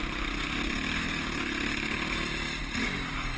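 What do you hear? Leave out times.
Sport quad's engine heard from the rider's seat, revving hard and shifting through the gears on a dirt track. Its pitch climbs and drops again and again.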